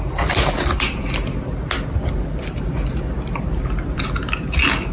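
Thick-cut ridged potato chips crunching as they are bitten and chewed: a few sharp crunches in the first two seconds, then softer irregular crunching.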